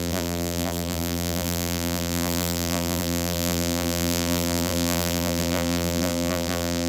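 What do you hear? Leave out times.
Small ore-processing mill running steadily, feeding crushed ore along a conveyor onto a gold shaker table: a constant motor hum with a few higher steady tones under an even, gritty hiss of ore and wash water.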